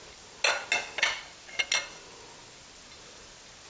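A plate clinking against a glass mixing bowl as ground beef is tipped in: about five sharp, ringing clinks in quick succession, starting about half a second in and ending by two seconds.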